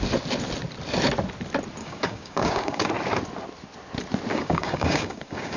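A backpack being handled and shifted about on a hard plastic lid: irregular rustling, knocks, and light jingling of its metal zipper pulls.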